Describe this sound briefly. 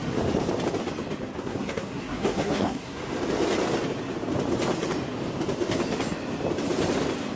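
Freight train's air horn sounding several tones at once.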